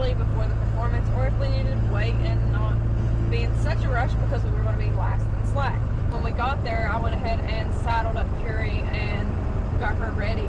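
A vehicle's engine and road drone inside the cabin, under voices talking. The steady low drone eases about six seconds in.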